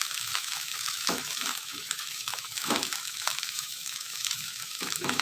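Ground green chilli sambal sizzling gently in oil in a wok over low heat, with fine crackling throughout. A spatula scrapes through it a few times as it is stirred. The paste is nearly cooked.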